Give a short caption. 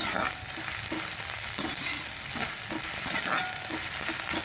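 Chopped onion and garlic sizzling in hot oil in an iron kadai, with a perforated steel spatula scraping against the pan at irregular moments as it is stirred.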